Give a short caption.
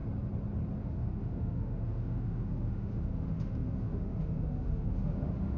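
City bus heard from inside the passenger cabin while driving: a steady engine and drivetrain drone with road noise, its whine gliding up and down in pitch as the bus changes speed.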